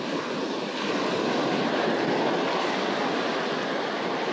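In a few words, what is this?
surf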